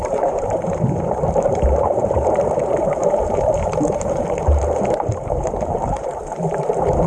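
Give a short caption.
Muffled underwater noise heard through a submerged camera housing: a continuous rush of moving water with irregular low thumps and knocks, and a faint steady high hiss.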